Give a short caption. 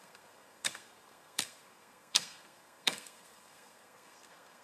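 Hatchet chopping the branches off a fallen conifer.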